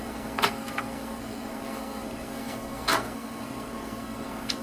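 Plastic inner cover of a Sony/Tektronix 305 oscilloscope being handled and lifted off the chassis: a sharp click about half a second in, a lighter tick at one second, and a longer knock about three seconds in, over a steady low hum.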